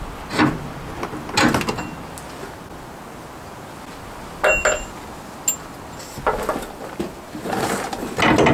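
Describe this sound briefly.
Hand socket ratchet clicking in repeated short runs of fast, even clicks, working the rear leaf-spring shackle bolt on a Ford Super Duty. A few scattered knocks and clicks come before the ratcheting starts.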